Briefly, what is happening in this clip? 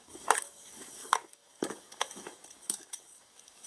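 Handling noise: irregular clicks, taps and rustles of hands moving a camera and its attached wires and cables.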